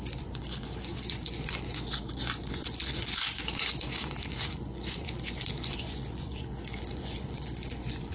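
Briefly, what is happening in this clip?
Clear plastic wrap being peeled and crinkled by fingers off a wooden fingerboard deck: scattered small crackles and rustles.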